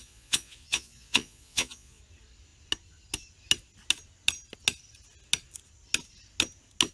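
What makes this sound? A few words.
chainsaw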